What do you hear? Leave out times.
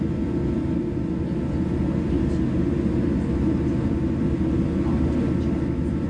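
Steady low rumble of cabin noise inside a jet airliner whose engines are at idle while it waits before takeoff.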